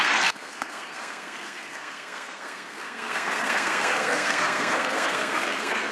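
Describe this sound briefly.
Audience applauding.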